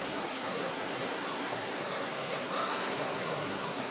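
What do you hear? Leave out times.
Shallow river rushing over rocks: a steady, even wash of water noise.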